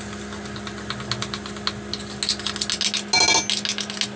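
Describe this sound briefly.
Stand mixer motor whisking batter.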